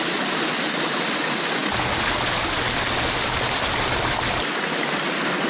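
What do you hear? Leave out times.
A small waterfall pouring over rocks into a river pool: a steady rush of splashing water.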